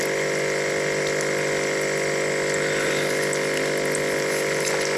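A small electric motor humming steadily, with an even tone that does not change.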